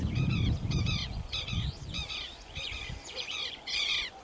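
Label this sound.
bird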